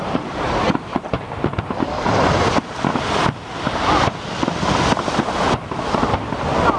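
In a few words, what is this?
fireworks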